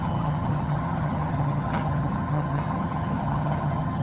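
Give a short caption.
Fire apparatus diesel engines running steadily at the scene: a constant, loud, low drone.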